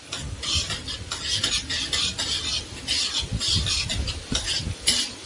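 A steel spoon stirring whole spices in hot oil in a kadhai, scraping and clinking against the pan in short, irregular strokes about twice a second.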